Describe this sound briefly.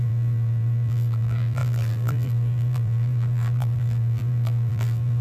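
Utility knife cutting and prying at a stiff plastic clamshell package: scattered clicks and crackles over a steady low hum.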